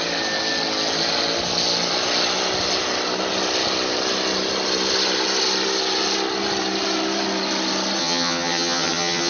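Pulling tractor's engine at full throttle under load while dragging a weight-transfer sled, a loud steady drone that holds one pitch.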